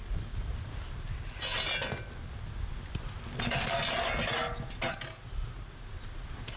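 Chunks of stone-pine charcoal clinking and clattering against each other around a charcoal-baked loaf, in two short clusters, the second a little after three seconds in and the louder, over a steady low rumble.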